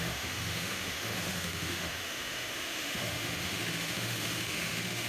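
Electric hand mixer running steadily at speed, its beaters churning sweet potato pie filling with freshly added eggs in a ceramic bowl. The motor gives a steady high whine.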